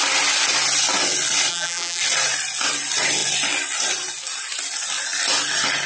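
Onions, garlic and a ginger-cumin-chili paste sizzling in hot oil in a wok, with a spatula stirring and scraping the pan in repeated strokes. The sizzle eases a little past the middle.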